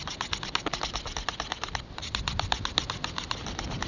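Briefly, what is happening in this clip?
Steel knife blade drawn in quick short strokes across a Work Sharp pocket sharpener.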